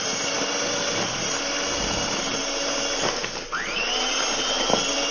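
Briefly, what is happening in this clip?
Electric hand mixer running steadily, its beaters creaming ghee and powdered sugar for a cake batter, with a few faint clicks.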